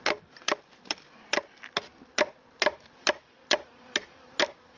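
Schrade knife blade chopping at the end of an oak stake held on a stump: about a dozen sharp wooden chops at an even pace of a little over two a second.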